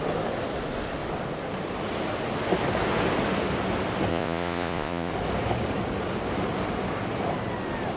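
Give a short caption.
Outboard motors running at speed over choppy inlet water, their low hum under the rush of waves, hull spray and wind buffeting the microphone.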